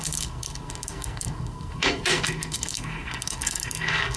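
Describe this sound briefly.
Small metal magnetic balls clicking and rattling as they are pulled from a clump and snapped together into a flat strip. Many sharp single clicks.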